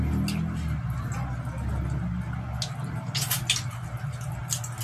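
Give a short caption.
Close-up eating sounds of people chewing roasted chicken pulled apart by hand: wet smacks and sharp mouth clicks come at scattered moments.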